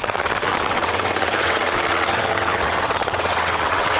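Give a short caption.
Small helicopter flying low.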